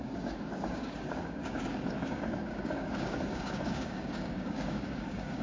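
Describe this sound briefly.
Tatra T3 tram running along street track through a junction: a steady rumble of wheels on rail that swells as it passes, mid-way through, and eases as it moves away.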